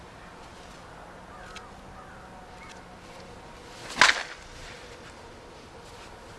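A baseball bat striking a pitched ball once: a single sharp crack a little over three and a half seconds in.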